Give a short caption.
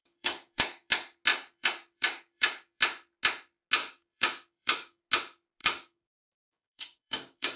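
Small hammer tapping a rusty old hammer head clamped in a steel bench vise, knocking rust scale loose.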